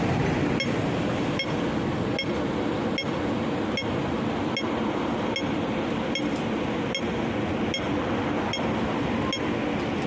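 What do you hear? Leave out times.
Audible pedestrian crossing signal ticking slowly and evenly, the wait signal, over steady street and traffic noise.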